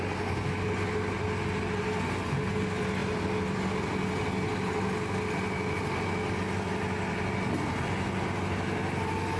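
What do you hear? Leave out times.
Kubota DC-93G combine harvester's 93-horsepower turbo diesel engine running at a steady speed, a loud, even, low hum.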